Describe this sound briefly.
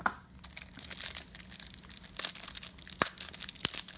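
Plastic wrapping of a Magic: The Gathering tournament pack being torn and crinkled as the box is opened and the card stack unwrapped, in stretches of rustling with scattered sharp clicks.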